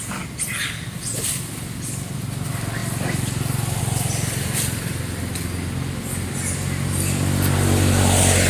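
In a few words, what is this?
motor vehicle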